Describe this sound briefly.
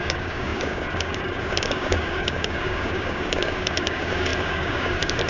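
Wind rushing over the microphone and tyre noise during a fast downhill ride, with a constant fine rattling of clicks, growing steadily louder as speed builds.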